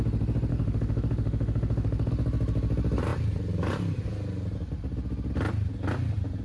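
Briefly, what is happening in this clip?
Kawasaki Ninja 650's parallel-twin engine idling steadily just after being started.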